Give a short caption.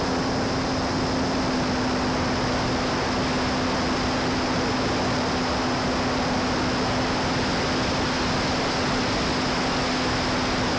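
Onboard sound of a J-Power Sky Surfer RC plane in flight: loud wind rushing over the plane-mounted microphone, with the electric motor and its APC 5.5x4E propeller giving a steady high whine and a low drone.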